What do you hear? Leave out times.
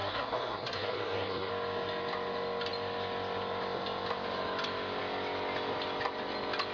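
Automatic screw counting and packing machine running, with a steady mechanical clatter and frequent small clicks. The vibratory bowl feeder hums low and switches on and off in short spells.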